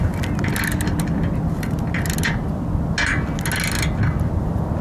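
Ratcheting torque wrench clicking in a series of short bursts as its handle is swung back and forth, tightening a solar racking bolt.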